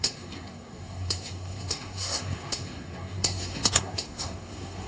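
Metal spatula stirring and scraping a sago and vegetable mix in a metal kadai, with irregular clinks of the spatula against the pan over a steady low hum.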